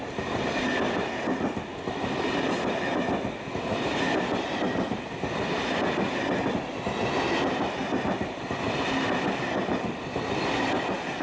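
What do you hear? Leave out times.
A diesel-hauled passenger train passes: first the locomotive's engine hum and a high whine rising in pitch as it draws level.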